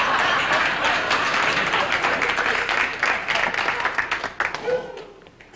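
Studio audience laughing and applauding, the clapping thinning out and dying away about four and a half seconds in.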